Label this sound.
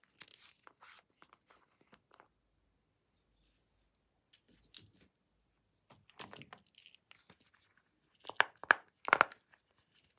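pop-it toy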